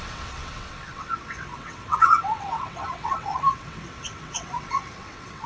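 Lorikeets chattering in quick clusters of short chirps and squawks, starting about half a second in, over a faint steady hiss.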